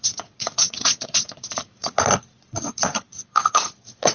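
Makeup setting spray spritzed from a pump mist bottle onto the face again and again: short hissing sprays, several a second at first, then more spaced out.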